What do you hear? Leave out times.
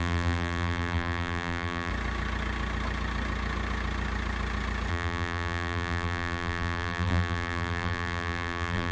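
Tractor engine running steadily, driving the rotating drum of a homemade 2,000-gallon chicken-house pad washer.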